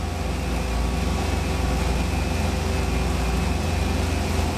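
Twin-turbocharged 408 cubic-inch stroker LS V8, built on a cast-iron 6.0L block, idling steadily on the engine dyno: a well-behaved, even idle.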